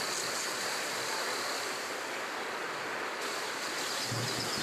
Aufgenommen an einem frühen, leicht windigem, sonnigem Sommerabend.
Eine Gruppe von quirligen kleinen Vögeln fliegt spielerisch und piepsend über das Kornfeld während der Klang eines hoch fliegenden Flugzeuges die Landschaft durchzieht.Der Wind bewegt leicht die Blätter der nahe liegenden Bäume und die Getreideköpfe. Die Klänge der Grillen kommen und gehen mit den Windbewegungen.
Recorded at an early mild windy, but sunny summer evening. Some vivid small birds playful fly across the field chirping, while the sound of a high flying plane crosses the landscape. The wind softly moves the leaves of some nearby trees and the ears of the wheat. The sounds of the crickets come and go with the wind waves.
4 August 2012, 18:30